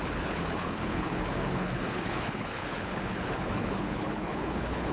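Steady diesel engine and hydraulic noise of a demolition excavator working its crusher jaws on a brick building, mixed with street traffic.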